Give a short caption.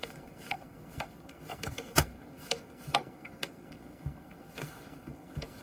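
Light clicks and taps at irregular intervals from a computer mouse on a mouse pad as a cat paws at it and its cable.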